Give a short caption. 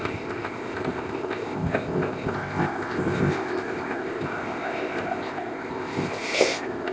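Steady outdoor rumble with wind noise on the microphone.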